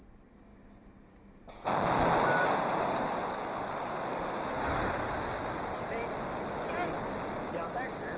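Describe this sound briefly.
Long March 2F rocket engines at liftoff.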